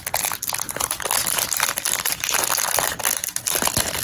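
Foil trading-card pack wrapper crinkling and tearing open in the hands, a run of irregular crackles.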